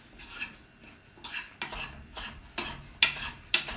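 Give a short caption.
A spoon stirring and scraping a cream sauce in a frying pan: a run of short scrapes and clinks against the pan.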